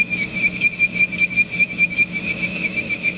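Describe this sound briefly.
Bird-voiced frog calling: a long, rapid run of short, whistled, bird-like 'tweet' notes, with a faint low steady hum beneath.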